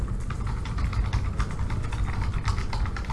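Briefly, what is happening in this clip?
Laptop keyboard typing: irregular runs of light key clicks with short pauses, over a steady low room rumble.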